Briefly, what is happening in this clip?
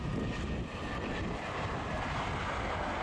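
Jet engines of an Airbus A320-214 (CFM56) on landing: a thin fan whine.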